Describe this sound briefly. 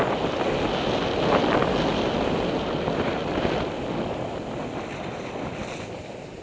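Skis sliding and scraping over wet, slushy spring snow, with wind rushing over a helmet-mounted camera's microphone. The rush swells and eases.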